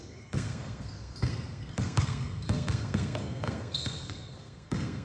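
A basketball bouncing on a hardwood gym floor, about five irregular thumps, with short high squeaks of sneakers on the court in between.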